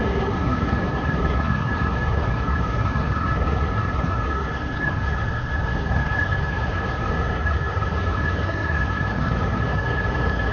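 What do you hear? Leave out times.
Helicopter running steadily: a low, rapid rotor chop under a steady high whine.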